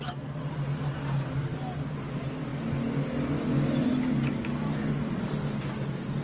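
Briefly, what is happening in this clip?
Background road traffic: a steady low hum.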